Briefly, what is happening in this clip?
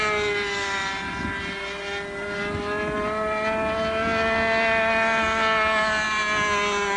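Small YS .45 glow engine of a radio-control F-16N model with a pusher propeller, running at high revs in flight with a high, steady whine.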